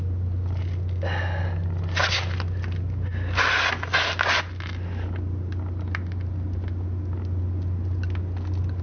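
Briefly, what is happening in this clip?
Scraping and crunching noises in several short bursts with scattered clicks, over a steady low hum.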